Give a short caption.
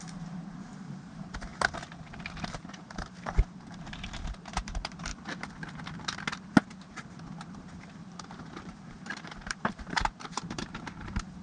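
Irregular clicks, taps and knocks of small plastic and metal laptop parts being handled and fitted together during reassembly, over a steady low hum.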